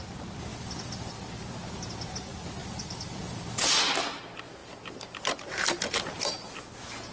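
A .22 (5.5 mm) Reximex Throne PCP air rifle firing a single shot about three and a half seconds in, a sharp crack, followed a couple of seconds later by a few quieter clicks.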